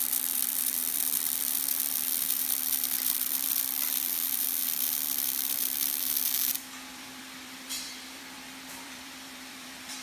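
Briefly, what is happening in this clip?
Robotic MIG welding arc hissing and crackling in several weld passes.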